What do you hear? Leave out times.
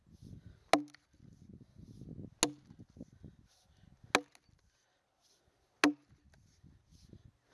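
A Phantom Bevel Jersey-pattern axe chopping into a log while bucking it.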